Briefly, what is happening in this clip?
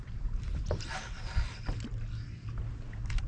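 Choppy water lapping and splashing against a fishing boat's hull.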